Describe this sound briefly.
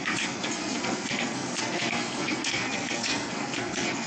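Treadmill running with a steady whir, with many sharp clicks and taps over it as a dog and a cat step on the moving belt.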